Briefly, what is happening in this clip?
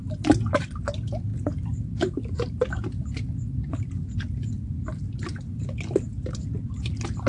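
Shallow water lapping softly, with scattered small drips and clicks over a low steady rumble.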